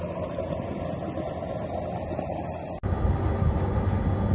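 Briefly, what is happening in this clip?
Tubewell water gushing from its outlet pipe into a concrete tank in a loud, steady rush.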